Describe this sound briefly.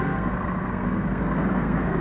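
Minibike's small single-cylinder engine running steadily under throttle, its pitch wavering a little as the rider eases on and off, heard from on board with wind noise and the rumble of riding over rough dirt.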